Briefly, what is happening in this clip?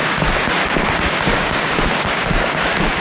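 A hiker's footsteps on a gravelly, broken-asphalt trail: a rapid, irregular run of sharp taps and crunches over a steady hiss.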